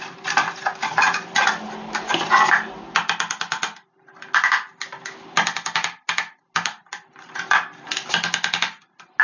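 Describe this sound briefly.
Small wooden mallet tapping rapidly on laser-cut plywood box panels, knocking the finger joints home. Quick runs of light, sharp knocks with short pauses between them.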